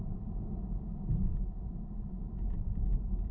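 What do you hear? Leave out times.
Car driving at motorway speed: a steady low rumble of road and tyre noise, with a light knock now and then.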